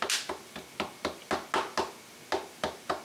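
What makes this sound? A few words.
ink pad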